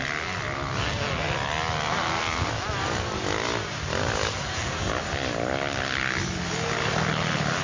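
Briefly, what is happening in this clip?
Several motocross bikes racing, their engines revving up and down at once, with many pitches rising, falling and overlapping.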